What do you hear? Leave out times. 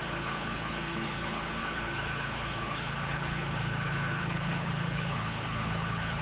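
Water passing through a reservoir's main flood gate: a steady hum with a rushing hiss and two faint high whistling tones.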